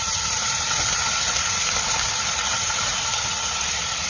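Chopped onions and ginger-garlic paste sizzling in hot mustard oil in a frying pan as they are stirred with a silicone spatula: a steady frying hiss while the onions brown.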